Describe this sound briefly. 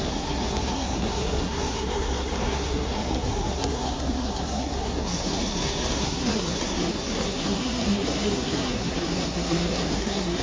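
Fiat tractor's diesel engine driving a tractor-powered thresher.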